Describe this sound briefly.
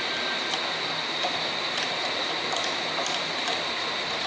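Small metallic clicks and taps as a washer and nut are set onto the crankshaft end at the centre of a jet-ski engine's flywheel and started by hand.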